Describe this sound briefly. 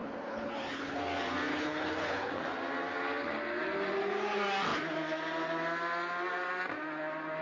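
Racing motorcycles at full throttle, passing one after another and accelerating hard through the gears. The engine note climbs and drops back at each upshift, with two bikes sometimes heard at once.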